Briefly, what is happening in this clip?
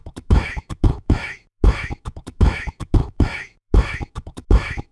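Beatbox-style outro beat.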